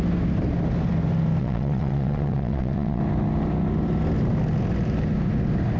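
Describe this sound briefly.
Motorcycle engines of a group ride running at steady cruising speed, the rider's own bike closest.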